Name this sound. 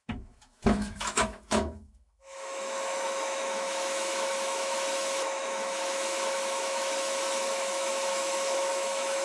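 file, sandblaster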